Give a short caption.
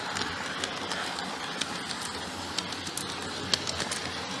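A G-scale model train running steadily along its track, its motor whirring and its wheels clicking over the rail joints. The sound is picked up close by a camera riding on the train.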